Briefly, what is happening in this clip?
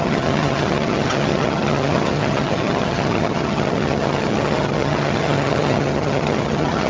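Steady din inside the cab of a WDP4B (EMD GT46PAC) diesel-electric locomotive running at speed: the 16-cylinder EMD 710 diesel engine, wheels on the rails and wind through the open front window blended into one even noise.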